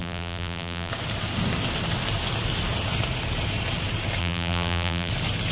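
Lamb neck pieces sizzling steadily in a metal pan in a wood-fired oven, five minutes into roasting, cooking in their own fat on a bed of salt with no oil added. A low steady hum runs underneath.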